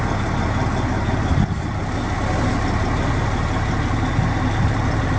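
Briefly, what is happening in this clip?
2007 Caterpillar 735 articulated dump truck's diesel engine running steadily while the dump body comes down.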